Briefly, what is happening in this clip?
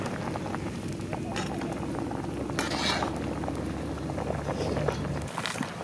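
Fish curry bubbling at a rolling boil in a large aluminium pot, with a perforated ladle stirring and clinking against the pot now and then.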